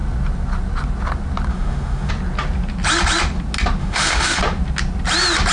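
Light clicks of a drill bit being fitted into a cordless drill's chuck, then the drill is triggered in a few short bursts, its motor whining up to speed and stopping each time, with no drilling into the wall yet.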